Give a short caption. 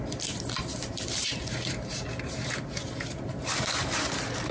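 Packing-handling noise: scattered short rustles of an organza gift bag and tissue paper as a bar of soap is slipped into the bag and set into a tissue-lined box.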